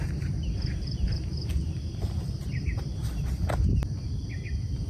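Outdoor ambience: a steady low rumble with faint scattered chirps, and footsteps on grass with one heavier thump about three and a half seconds in as a person walks up to a hammock.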